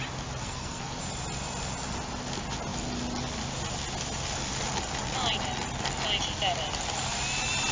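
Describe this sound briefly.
Brushless electric motor of an FMS 1100 mm P-51 Mustang RC plane taxiing over grass at low throttle.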